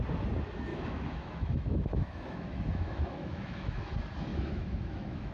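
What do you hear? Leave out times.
Spirit Airlines Airbus A320-family airliner's twin jet engines at takeoff power: a broad rushing roar that fades steadily as the jet rolls down the runway and climbs away.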